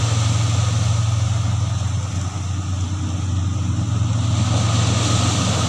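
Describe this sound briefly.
A steady low engine hum, with the hiss of small waves washing onto the shore swelling and fading over it a couple of times.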